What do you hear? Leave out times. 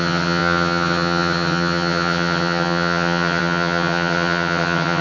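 Global Drone X183 quadcopter's motors and propellers whining at a steady pitch while it climbs, heard close up through its onboard camera's microphone.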